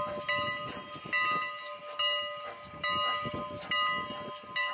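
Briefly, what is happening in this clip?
Canadian National No. 89, a 2-6-0 steam locomotive, pulling a passenger train away, its exhaust chuffing in a steady beat while its bell rings.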